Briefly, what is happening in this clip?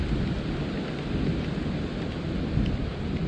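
Steady low rumble and hiss of wind buffeting the microphone, with a few faint ticks.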